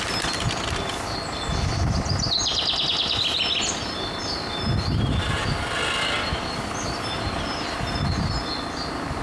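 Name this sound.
bird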